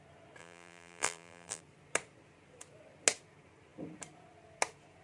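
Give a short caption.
Homemade capacitor-bank spot welder discharging through a copper-pipe electrode into thin metal strips.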